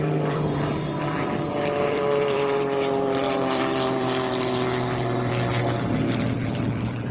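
Propeller airplane flying past, its steady engine drone slowly falling in pitch as it goes by.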